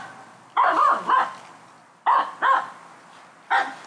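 Finnish Spitz barking at a squirrel up in the trees, the breed's bark-pointing at treed game. About seven short barks come in quick groups: one at the start, three around a second in, a pair halfway through and a last one near the end.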